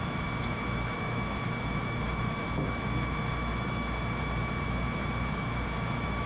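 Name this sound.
electrical hum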